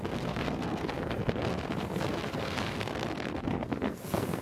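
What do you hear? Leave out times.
Wind rushing hard over the microphone at downhill speed, with road rumble underneath.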